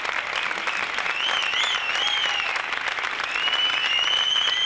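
Theatre audience applauding steadily, with high whistles over the clapping: a short wavering one about one and a half seconds in and a long held one near the end.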